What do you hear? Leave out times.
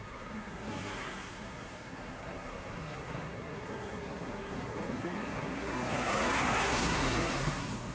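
City street traffic.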